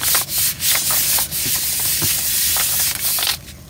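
Hands rubbing and pressing a sheet of cardstock down onto an inked rubber stamp, a faint swishing of skin on paper that transfers the stamped image. The rubbing stops shortly before the end.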